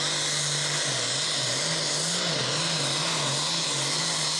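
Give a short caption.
Super Farm pulling tractor's turbocharged diesel engine at full throttle, pulling the sled down the track.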